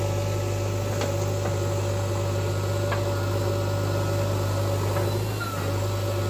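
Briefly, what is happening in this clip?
JCB 3DX backhoe loader's diesel engine running steadily under digging load, with a steady whine over the low hum as the hydraulics work the backhoe arm.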